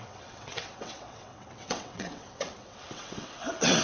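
A few scattered light clicks and knocks as hands handle a tilted walk-behind lawnmower, with a louder short noise just before the end.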